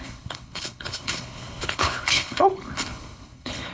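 Angel Answers oracle cards being shuffled by hand: a run of soft, quick flicks of card stock, fairly quiet, with a brief spoken "oh" a little past the middle as cards come loose from the deck.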